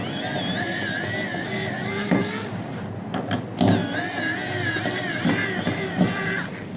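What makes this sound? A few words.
electric screwdriver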